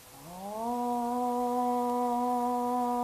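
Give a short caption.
A woman chanting one long "Om".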